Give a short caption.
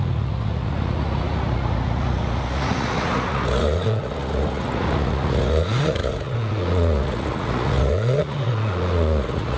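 2018 Porsche Panamera 4's twin-turbo V6 through an Armytrix turbo-back valvetronic exhaust, idling and blipped repeatedly, each rev rising and falling back.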